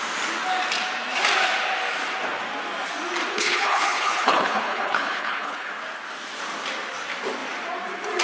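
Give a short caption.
Ice hockey game in a rink: a continuous din of skates, sticks and distant voices of players and spectators, broken several times by sharp thuds and slams of pucks and players hitting the boards and glass.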